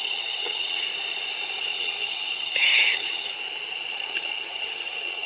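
Insect chorus: several steady, high-pitched trills at different pitches, with a brief soft hiss about two and a half seconds in.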